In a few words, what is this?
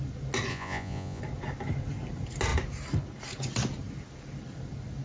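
handling noise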